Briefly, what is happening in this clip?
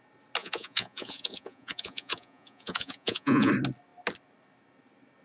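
Typing on a computer keyboard: a run of quick keystrokes as a name is typed in.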